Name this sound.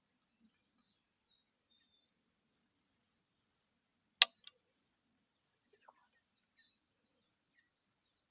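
bird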